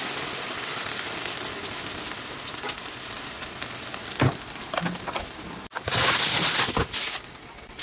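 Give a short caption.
Shredded chicken, shimeji mushrooms and green onion sizzling steadily in a frying pan.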